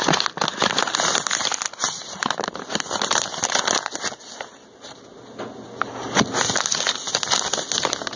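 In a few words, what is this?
foil wrapper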